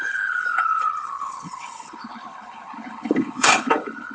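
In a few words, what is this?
aerosol spray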